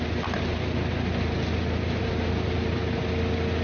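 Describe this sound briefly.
Steady low mechanical hum of the shop, with small clicks of wire being handled.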